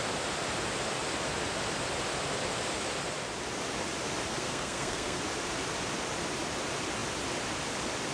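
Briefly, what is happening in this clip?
Aira Force waterfall.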